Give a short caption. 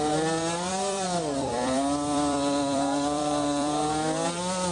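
Tuned two-stroke scooter engine held at high revs during a burnout, the rear tyre spinning on the tarmac.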